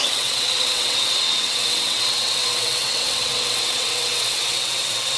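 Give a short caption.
Parrot AR.Drone quadcopter in flight, its four small electric motors and propellers giving a steady high-pitched whine. The pitch wavers briefly a few times as the drone manoeuvres.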